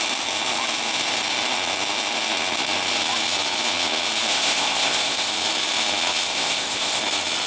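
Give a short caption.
Electric arc welding on steel tube.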